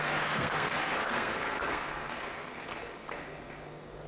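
Applause from a large seated congregation fading out, thinning to a few scattered claps.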